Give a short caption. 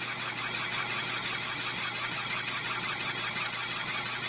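Metal lathe cutting a large steel clutch hub with a single-point tool, the cutter squealing against the metal with a high, many-toned whine.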